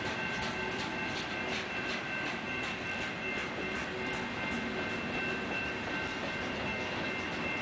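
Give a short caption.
Freight train of tank cars, boxcars and hoppers rolling past.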